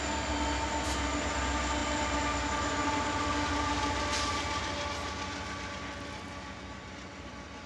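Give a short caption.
Diesel locomotives of a freight train running past, a deep steady rumble with an engine drone.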